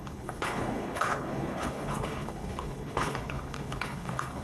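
Clear plastic packaging tray clicking and crackling as earphones are pried out of it, with a few sharp clicks scattered irregularly.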